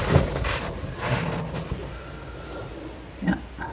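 Cotton quilt top rustling as it is handled and turned over, in irregular bursts that fade out after the first second or two.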